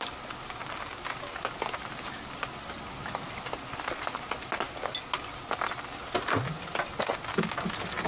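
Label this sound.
frying food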